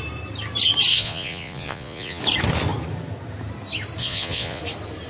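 Budgerigars chirping and chattering in short, scratchy high-pitched bursts, with a whistled note at the start and the loudest chirps about half a second in and near the end.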